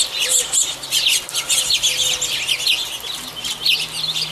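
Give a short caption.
A covey of quail feeding: a dense, continuous chatter of short high chirps, with short low clucking notes repeated throughout.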